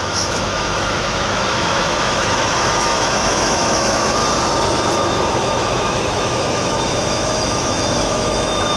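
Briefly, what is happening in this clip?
Alstom TGV Duplex high-speed train standing at the platform, its onboard equipment giving a steady hum with a few held whining tones.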